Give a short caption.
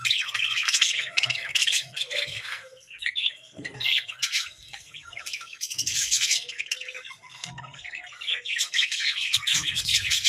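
A flock of budgerigars chattering and warbling together: fast runs of chirps, squeaks and squawks, with a few short lulls.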